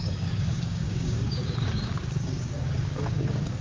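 Steady low outdoor rumble with a few short, high-pitched chirps from small animals, the first near the start and two more past the middle.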